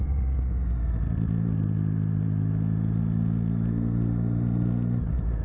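Motorcycle engine running at a steady cruise, heard from the rider's seat with wind rumble underneath. Its note holds steady, then drops away about five seconds in as the bike slows.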